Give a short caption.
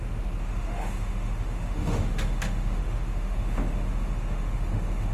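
JCB 3DX backhoe loader's diesel engine running steadily while the backhoe digs, with a few short clanks and scrapes of the bucket in stony soil.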